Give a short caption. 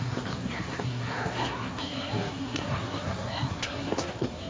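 Indistinct voices and chatter, no words clear.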